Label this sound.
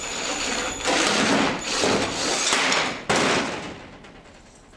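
impact driver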